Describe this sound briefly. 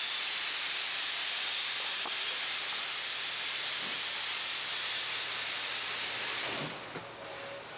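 Steam locomotive venting steam.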